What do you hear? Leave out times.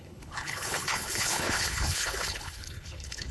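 Shallow muddy water splashing and sloshing as bare feet wade through a flooded rice-paddy pool and a plastic basket is dipped in it, in several separate bursts.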